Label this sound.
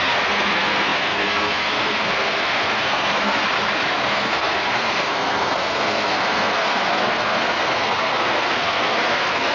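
hiss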